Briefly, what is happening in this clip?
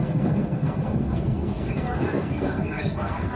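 Singapore MRT C651 train running, heard from inside the car.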